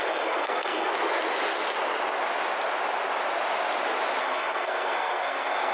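Steady outdoor background noise, an even hiss-like rush, with a few faint clicks about half a second in.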